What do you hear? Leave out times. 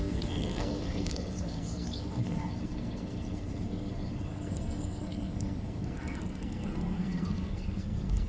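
A fishing reel being wound as a crankbait is retrieved.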